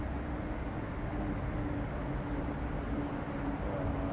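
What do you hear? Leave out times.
Steady outdoor background rumble with a constant low hum throughout.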